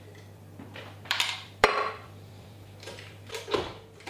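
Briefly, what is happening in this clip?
Clatter of a stand mixer's metal bowl and beater being handled and fitted.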